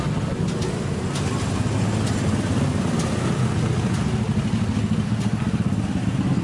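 Small motorcycle engines, among them a motorcycle-with-sidecar tricycle, running at low speed and passing, a steady low engine hum with a few light clicks now and then.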